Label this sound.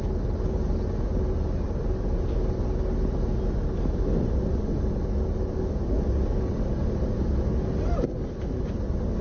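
tennis rally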